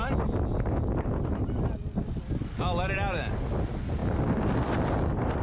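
Strong wind buffeting the microphone aboard a sailboat under way. Two short warbling, wavering tones cut through it, one right at the start and one about two and a half seconds in.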